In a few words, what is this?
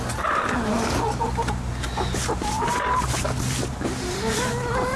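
chicken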